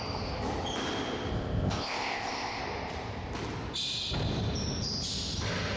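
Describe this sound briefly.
Squash rally.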